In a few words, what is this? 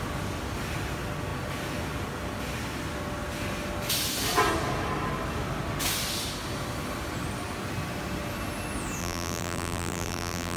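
moulding machine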